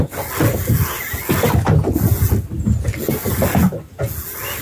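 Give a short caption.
Fishing reel and tackle being worked by hand as the jig is sent down.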